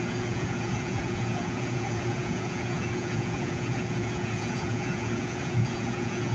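Running noise inside a Metro A Line light rail car moving along elevated track: a steady rumble with a constant hum and mid-pitched tone. A short chime-like tone starts right at the end.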